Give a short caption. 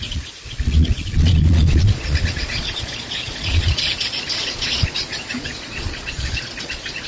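Outdoor ambience of insects chirping in rapid repeated pulses with occasional bird calls, broken by a few low rumbling bursts on the microphone.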